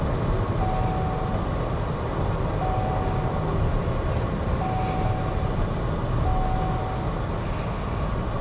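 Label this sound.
car interior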